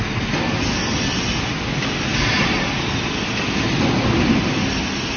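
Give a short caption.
Steady running noise of heavy workshop machinery.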